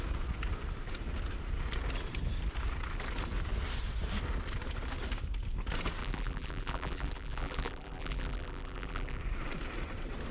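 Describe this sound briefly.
Wind rushing over the on-bike camera's microphone as a Rocky Mountain Maiden downhill mountain bike rides fast down a dirt trail, with tyre noise on the dirt and chain and frame clatter from the bumps.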